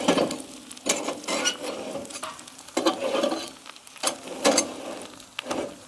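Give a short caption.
Eggs frying in a cast-iron griddle pan: a steady sizzle with frequent sharp pops and crackles of spattering fat.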